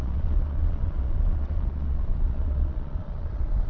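Kawasaki KLR650 motorcycle running at a steady cruising speed, its engine heard under a low, even rumble of wind and road noise.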